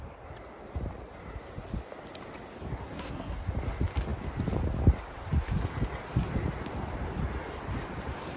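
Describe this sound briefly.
Footsteps swishing through tall dry grass and brush, with clothing rustle and wind on the phone microphone.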